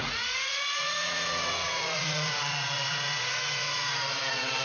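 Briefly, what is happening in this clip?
A power tool cutting into fiberglass panel.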